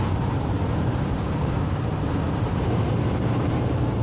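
Steady road and engine rumble of a van cruising on a highway, heard from inside the cab.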